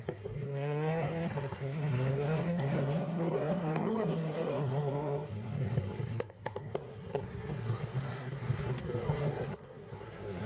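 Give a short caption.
Subaru Impreza rally car's flat-four engine revving up and dropping back again and again as it is driven hard around a tight course.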